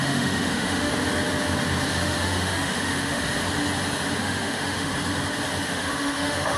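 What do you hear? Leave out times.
A large Hitachi hydraulic excavator's diesel engine running steadily under load as its bucket digs into stony soil, with occasional knocks and scrapes.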